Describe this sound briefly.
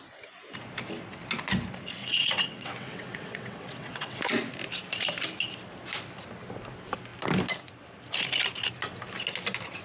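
Ratchet wrench clicking in short runs as bolts are undone, with taps and clinks of hand tools on metal.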